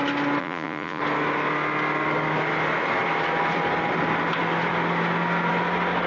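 Rally car engine heard from inside the cabin, held at high revs in one gear with its pitch climbing slowly as the car accelerates, over tyre noise on the gravel road.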